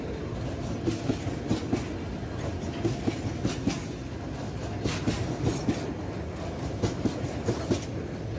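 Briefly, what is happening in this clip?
Empty railway tank cars rolling past at close range: a steady rumble of wheels on rail, broken again and again by the clickety-clack of wheelsets striking the rail joints.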